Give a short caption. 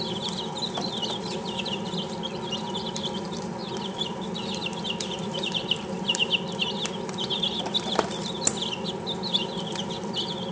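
A brood of six-day-old chicks peeping continuously, many short high cheeps overlapping, over a steady low hum with a few sharp clicks.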